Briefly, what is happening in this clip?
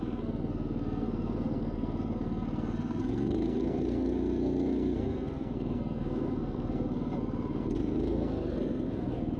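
Predator 212 single-cylinder engine on a Craftsman GT5000 garden tractor running under load as the tractor is driven. Its note rises and falls several times with throttle and load.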